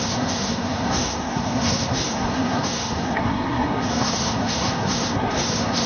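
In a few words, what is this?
airbrush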